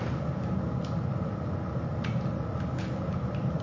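Utility knife slitting the shrink-wrap on a vinyl record sleeve: a soft scrape near the start, then a few faint light ticks of plastic wrap and card being handled.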